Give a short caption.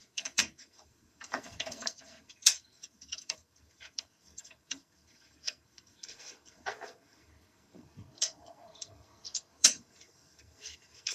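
Irregular metal clicks, taps and scrapes from hand work at the top of a steel breaker panel, opening a knockout and handling cable. The clicks come in louder clusters.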